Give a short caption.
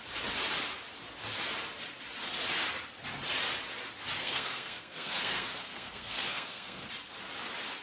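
Masking tape peeling off a freshly painted wooden boat hull and wax-paper masking crinkling as it is pulled away.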